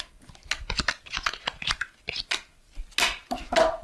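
Playing cards slapped down one after another on a wooden tabletop in a quick card game, a rapid run of sharp taps that gets louder near the end.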